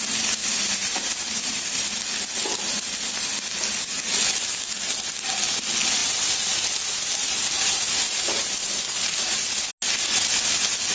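Ginger, garlic and green chili pastes sizzling in hot refined oil in a frying pan, a steady hiss, stirred with a wooden spatula that scrapes faintly now and then. The sound cuts out for a moment about nine and a half seconds in.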